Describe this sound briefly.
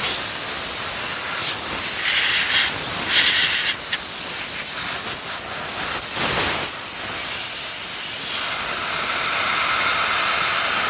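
Compressed air from an air compressor's blow gun hissing as it blasts dust out of a desktop computer case.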